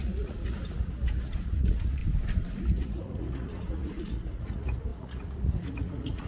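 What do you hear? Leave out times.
Footsteps on wet pavement, a steady run of short steps, over a low city rumble with indistinct chatter from passers-by.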